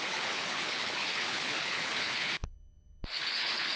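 Steady outdoor rushing hiss with no clear single source, broken just past halfway by an edit glitch: a click, about half a second of low hum, and another click. After the break the hiss returns with a steady high-pitched tone over it.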